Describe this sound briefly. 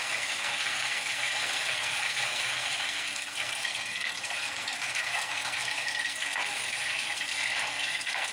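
Tipper truck dumping a load of gravel: crushed stone sliding and rattling out of the tilted bed onto the road in a steady continuous pour, with a thin steady whine beneath it.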